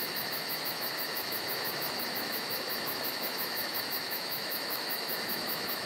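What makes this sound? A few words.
cricket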